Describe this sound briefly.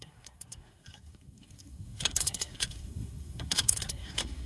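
Ratchet wrench with a 17 mm socket working the outer tie rod end nut loose: metal clicks and clinks from the ratchet and socket.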